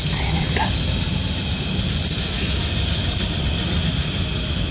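Night-time frog and insect chorus: a steady high buzz with a pulsing call about four times a second, over a steady low rumble.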